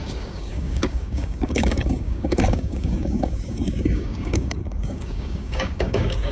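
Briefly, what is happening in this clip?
A blade scraping dry, cracked callus off a heel.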